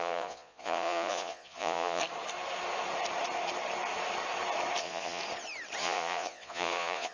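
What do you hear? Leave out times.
Hand-held immersion blender running in a plastic jug, puréeing garlic and ginger with sunflower oil into a paste.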